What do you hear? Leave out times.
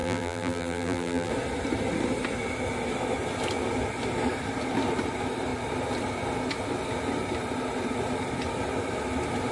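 Steady drone of a boat's Cummins diesel engine running, with a couple of light knocks.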